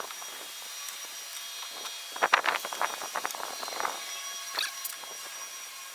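Metal clicking and scraping of a propane quick-disconnect hose coupling being pushed and worked onto a gas grill's inlet fitting. The clicks come in a dense cluster about halfway through. The coupling won't seat, which the owner suspects is a stuck check valve inside the fitting.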